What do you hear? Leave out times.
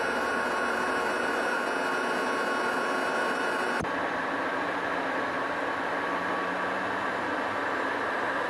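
CFM56 turbofan engines of an Airbus A320 heard from inside the cabin in flight: a steady drone and rushing noise with a constant high whine, in fast-forwarded playback.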